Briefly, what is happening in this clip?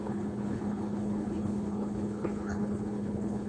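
Eggs cracked and their shells pulled apart over a bowl, the contents dropping in: a few faint taps and wet squishy drips.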